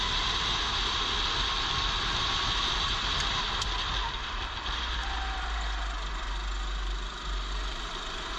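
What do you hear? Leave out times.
Kart engine running under the driver during a race, its pitch rising and falling slowly with speed between corners and straights. Heavy wind rumble on a helmet-mounted camera microphone runs under it.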